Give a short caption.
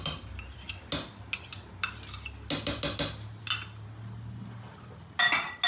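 Spatula scraping and knocking sour cream out of a measuring cup into a skillet of sauce: a series of separate clicks and taps of the utensil against the cup and the pan.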